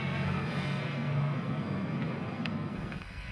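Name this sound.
engine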